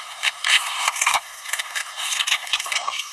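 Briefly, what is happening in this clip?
Irregular clicks, taps and clatter of screws, metal drawer-slide and hinge hardware and tools on particleboard cabinet panels during flat-pack furniture assembly.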